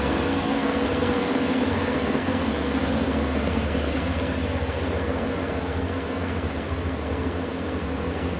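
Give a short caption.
Turbo diesel multiple unit pulling away under power.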